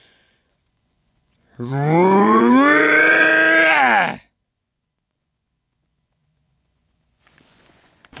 Angry emotions
Angry man emotions reactions fight
man, emotions